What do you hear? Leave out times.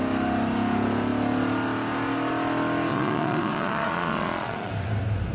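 Pontiac 462 V8 (a 421 bored and stroked) with Tri-Power triple carburettors running on an engine test stand.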